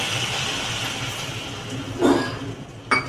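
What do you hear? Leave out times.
Water sprinkled onto chopped beans and onion frying in a hot stainless-steel kadai, hissing and sizzling as it turns to steam.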